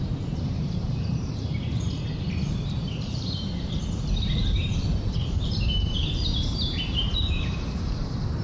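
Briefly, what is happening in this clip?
Birds chirping in the background.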